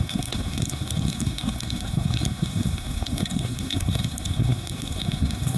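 Wood campfire crackling: burning logs and embers giving scattered sharp pops and snaps, one louder pop about half a second in, over a low rumble.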